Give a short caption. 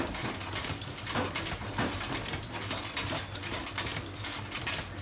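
Press machinery running with a steady low hum under rapid, irregular metallic clicking and clattering of small pressed metal bulb-holder shells dropping down a chute into a steel bin.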